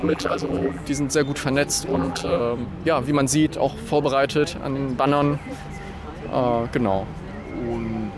Während der Interviewaufnahmen müssen die Sprecher*innen immer wieder pausieren wenn gerade wieder ein Laster mit 200 Schweinen in das Werksgelände einbiegt. Eindringliche Vergegenwärtigung des Ausmasses des Tierschlachtens, dass so der Plan, noch um mehr als das Dreifache anwachsen soll.
Nordrhein-Westfalen, Deutschland, 4 June, 11:45